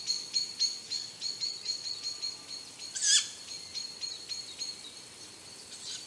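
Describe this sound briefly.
Bird calls.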